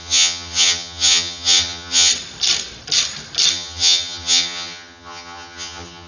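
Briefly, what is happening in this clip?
Half-inch-drive ratchet with an 18 mm socket spinning out the front brake caliper bracket bolts.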